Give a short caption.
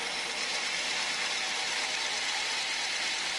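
Large band sawmill running steadily: a constant mechanical drone with a steady whine over it.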